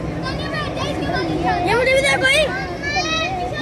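Several children's high voices calling and chattering over one another while they play.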